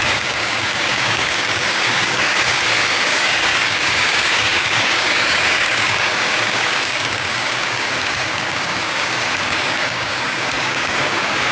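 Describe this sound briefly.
Model train freight cars rolling past close by: a steady hiss of small metal wheels running on the track.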